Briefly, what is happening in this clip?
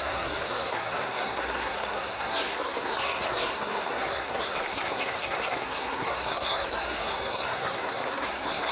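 Water gurgling steadily, with small birds chirping in short repeated trills throughout.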